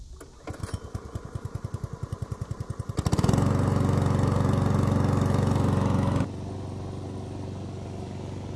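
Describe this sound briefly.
Briggs & Stratton single-cylinder engine on a walk-behind lawn mower starting: a run of quick beats that speed up.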